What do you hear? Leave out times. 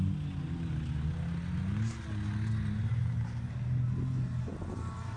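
Engines of several old race cars running on a dirt track, their notes rising and falling as the drivers rev and lift through the corners.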